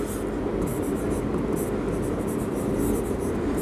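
A pen writing by hand on a board: a run of short, faint scratching strokes with small gaps between them, over a low steady room hum.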